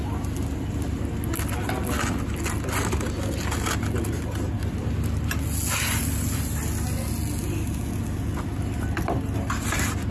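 Egg frying on a flat-top griddle, crackling and spitting over a steady low kitchen hum, with two sharp clicks about nine seconds in.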